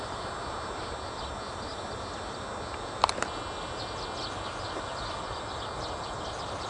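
Outdoor ambience: a steady hiss with faint high chirps, and two sharp clicks, one at the start and one about three seconds in.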